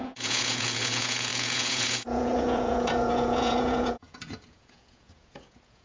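Flux-core wire welding on steel, a steady loud hiss and crackle for about two seconds that cuts off sharply. Then a power drill running in steel plate with a steady hum for about two seconds, then near quiet with a few faint clicks during thread cutting.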